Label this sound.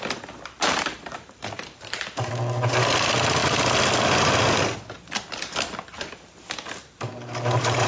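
sewing machine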